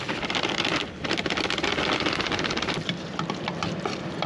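Plastic bag of shredded cheese crinkling and rustling as cheese is shaken out over a tortilla on a paper plate, with a short break partway through. Near the end come a few sharp clicks as a spatula scoops beef from a bowl.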